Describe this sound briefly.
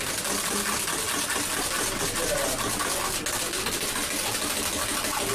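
A metal utensil stirred rapidly inside a copper tumbler, making a fast, even rattle of metal on metal.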